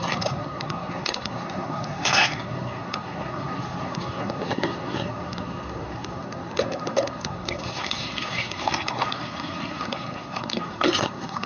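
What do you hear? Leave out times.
Wood fire crackling in a small folding steel wood stove, with scattered sharp pops.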